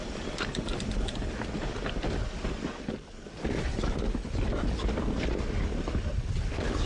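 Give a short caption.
Mountain bike descending a rooty dirt trail: tyres rumbling over roots and rocks, with repeated clattering from the bike over the bumps and wind rumble on the microphone.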